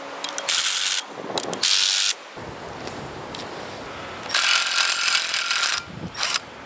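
Cordless drill with a socket running in short spurts while it tightens the spring compressor bolts on a car's front strut. Near the end it runs once for about a second and a half, undoing the strut's top nut.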